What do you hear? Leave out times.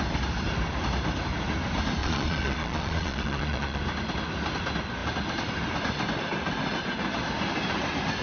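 Freight train wagons rolling past at close range: a loud, steady rumble and clatter of steel wheels on the rails, with a faint high steady tone above it.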